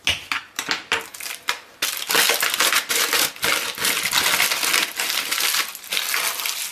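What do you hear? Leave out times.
Aluminium foil being unwrapped and crinkled by hand.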